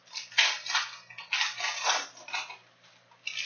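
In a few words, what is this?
card pack wrapper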